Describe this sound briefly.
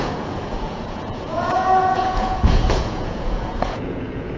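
Roller hockey play heard from a player's helmet: players calling and shouting to each other. Sharp cracks of sticks and puck.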